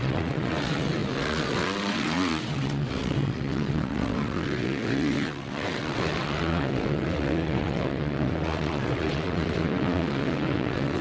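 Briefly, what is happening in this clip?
Supercross dirt bikes' four-stroke single-cylinder engines revving hard and falling back again and again as they are ridden over the jumps. The pitch rises and drops with each throttle change, and more than one engine is often heard at once.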